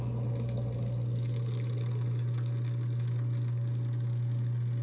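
Kitchen garbage disposal running with a steady low hum, with tap water pouring into it as it churns a foaming disposer-cleaner packet.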